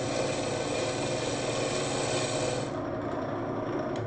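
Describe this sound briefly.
Shop-built wood lathe spinning a banjo rim blank with a steady motor hum.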